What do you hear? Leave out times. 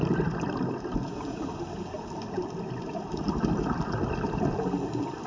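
Scuba diver breathing through a regulator underwater.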